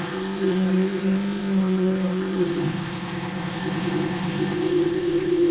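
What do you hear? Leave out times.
Milwaukee random orbital sander running steadily with an 80-grit disc on a bare wooden stool top, stripping the worn clear coat. It gives a steady motor whir whose pitch dips briefly a few times.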